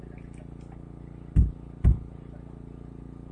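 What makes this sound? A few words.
engine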